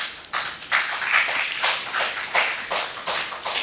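A few people clapping in short, scattered applause, starting a moment in, irregular claps at a few per second.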